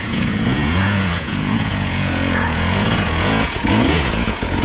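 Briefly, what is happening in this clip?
Enduro dirt bikes revving hard under load as they climb a steep, loose dirt slope, the engine pitch rising and falling over and over.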